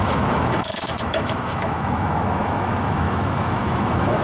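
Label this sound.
ratchet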